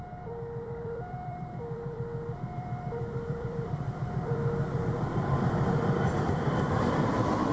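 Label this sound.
train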